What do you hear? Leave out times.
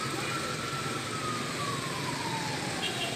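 Siren wailing slowly.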